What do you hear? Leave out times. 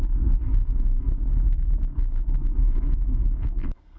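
Wind buffeting the microphone while riding a touring bicycle, with road rumble and rattles.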